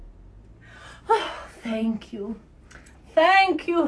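A woman's voice: a breathy gasp about a second in, then short spoken phrases, loudest near the end.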